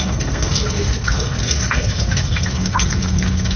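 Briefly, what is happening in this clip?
Meltwater dripping from icicles on the porch roof edge and from ice-coated trees: an irregular patter of many drips over a low steady rumble.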